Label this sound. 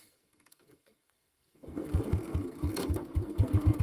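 motorcycle engine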